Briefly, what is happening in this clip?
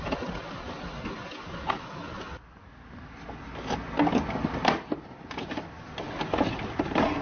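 Screwdriver work on a Keurig B40 coffee maker's plastic housing as the Phillips screws holding its base are backed out: uneven scraping and rattling with sharp plastic clicks.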